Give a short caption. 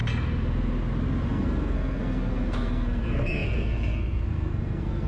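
Nissan forklift's engine running steadily as it lifts a truck's steel utility body.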